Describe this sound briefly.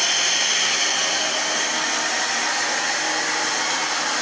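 Singer SST-315 upright vacuum cleaner's 6.2-amp motor running steadily while it is pushed back and forth over carpet, its hum swelling and easing with the strokes.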